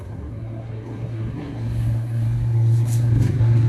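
A low, steady background rumble that swells about halfway through, with a faint click or two shortly before the end.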